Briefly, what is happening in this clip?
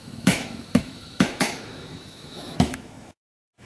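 Handling noise.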